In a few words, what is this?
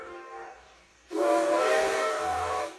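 steam whistle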